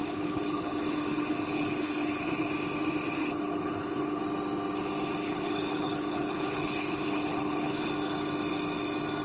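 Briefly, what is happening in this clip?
Record Power wood lathe running with a steady hum while a gouge cuts a spinning hardwood blank, rounding it into a cylinder.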